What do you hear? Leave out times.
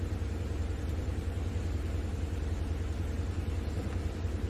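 Steady low hum with faint, even background noise and no speech.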